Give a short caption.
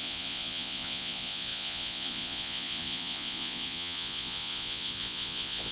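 A steady, high-pitched chorus of insects shrilling from the riverbank trees.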